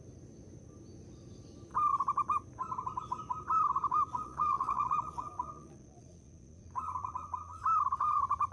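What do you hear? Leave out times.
Zebra dove (perkutut) cooing.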